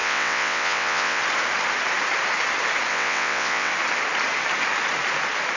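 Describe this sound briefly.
A concert-hall audience applauding.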